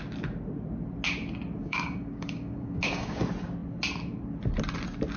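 Pieces of a Nina Ottosson dog puzzle toy being lifted off and slid by hand: a string of short, sharp clicks and taps, with one longer sliding scrape about three seconds in.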